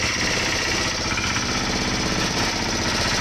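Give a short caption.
Single-cylinder diesel engine of a Yuvraj 215 mini tractor idling steadily, with a fast, even beat.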